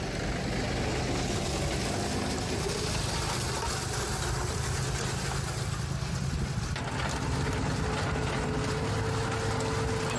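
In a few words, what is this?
tractor engine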